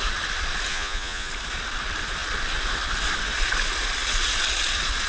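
Wind blowing hard over the microphone as a steady low rumble, with water hissing along a windsurf board under sail.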